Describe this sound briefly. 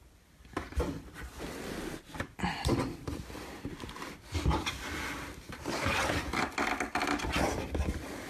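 Handling noises on a tabletop: a mat being slid and laid down and things set in place, with irregular light knocks, rubs and scrapes.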